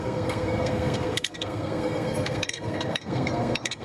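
Ratchet wrench turning the nut of a threaded screw puller on a truck cylinder head, giving about six sharp metal clicks and knocks at irregular intervals over a steady background noise.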